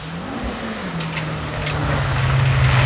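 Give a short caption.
Renault 8 Gordini rally car's rear-mounted four-cylinder engine at full throttle.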